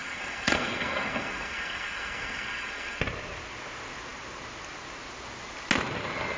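Aerial firework shells bursting: two loud booms about five seconds apart, one about half a second in and one near the end, with a fainter bang between them. Each loud boom trails off in an echoing rumble.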